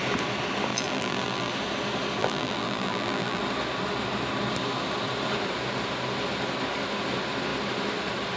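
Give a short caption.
Round patties frying in hot oil in a wide pan: a steady sizzle full of fine crackles that starts just after the opening moment.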